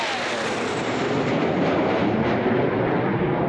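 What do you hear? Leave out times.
Jet noise from two Kawasaki T-4 twin-turbofan jet trainers passing overhead in an aerobatic pass.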